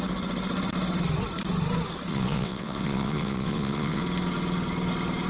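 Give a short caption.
Brand-new Suzuki outboard motor running with its lower unit in a bucket of water, on its first test run after never having been started. The engine note is steady.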